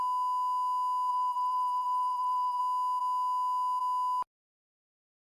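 Steady 1 kHz line-up test tone, the reference tone that goes with colour bars, cutting off suddenly about four and a half seconds in.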